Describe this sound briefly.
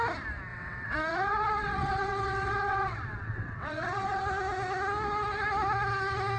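Traxxas Revo 3.3 RC truck's small two-stroke nitro engine revving hard in repeated bursts.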